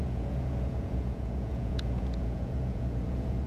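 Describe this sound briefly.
Cabin drone of a de Havilland Canada Dash 8-100 in flight, heard from a window seat beside the engine.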